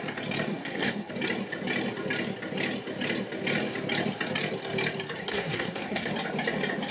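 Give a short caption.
Buick Nailhead V8 idling steadily with a rapid ticking, the sign of an exhaust leak.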